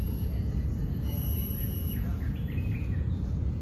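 Rainforest ambience: a steady high insect drone with a few short falling bird chirps about two seconds in, over a heavy low rumble.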